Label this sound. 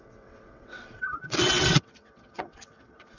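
electric motor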